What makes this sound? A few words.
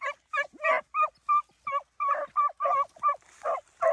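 dog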